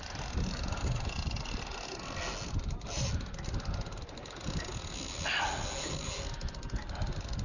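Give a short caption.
Wind rumbling on the microphone on an open boat, with intermittent mechanical clicks and whirs from a heavy fishing reel as line is worked against a hooked shark.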